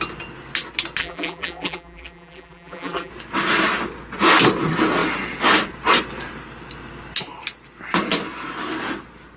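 Repeated sharp clicks of a long-nosed lighter's igniter as two gas candle lanterns are lit, about six quick clicks in the first two seconds and a few more near the end. Between them come several short bursts of hissing noise, the loudest about four and a half seconds in.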